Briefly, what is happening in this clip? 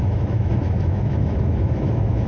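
Blackpool tram 715 running along the rails, heard from on board: a steady low rumble of the moving tram.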